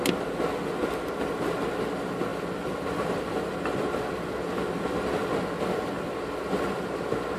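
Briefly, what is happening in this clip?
Off-road 4x4 crawling along a muddy track, heard from inside the cabin: a steady engine and drivetrain drone with a high-pitched whine.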